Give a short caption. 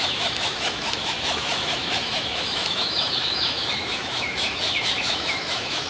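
Several wild birds singing: short whistled notes and rising phrases.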